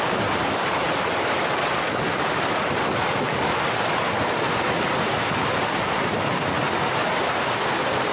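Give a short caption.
Waterfall pouring into its plunge pool: a loud, steady rush of falling water with no let-up.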